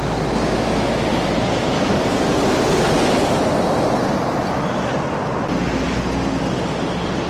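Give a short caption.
Articulated lorries passing close by one after another, their diesel engines running and tyres rumbling on the road, over steady traffic noise.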